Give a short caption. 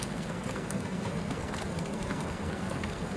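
Steady rain sound with many scattered drop ticks, unchanging throughout. It is the kind of rain track a subliminal recording lays over its quiet affirmations.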